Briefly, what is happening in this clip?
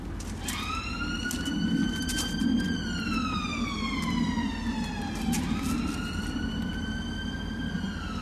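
Emergency vehicle siren wailing.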